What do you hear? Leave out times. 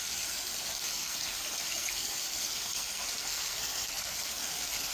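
Water running and trickling steadily.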